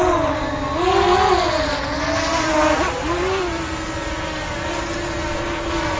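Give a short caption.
An engine running.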